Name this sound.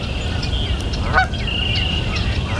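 goose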